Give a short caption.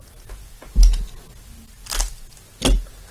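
Foil wrapper of a Donruss football card pack being torn open and crinkled by hand.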